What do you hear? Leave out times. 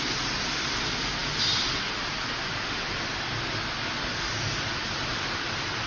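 Corn puff snack production line running: the steady mechanical noise of machinery with a low hum.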